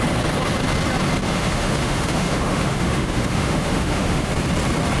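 Steady, even roar of jet aircraft in flight, heard from an aircraft flying in close formation.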